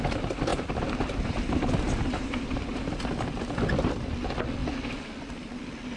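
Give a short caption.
Mountain bike (Specialized Status) riding down a rough trail: tyres crunching over dirt and rocks, with the chain and frame rattling in a steady clatter of knocks.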